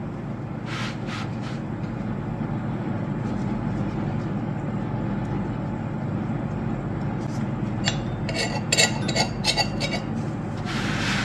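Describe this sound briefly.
Knife blade clinking and scraping against stainless-steel tart rings as excess pastry is trimmed.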